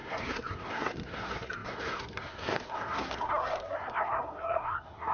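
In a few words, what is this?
hound pack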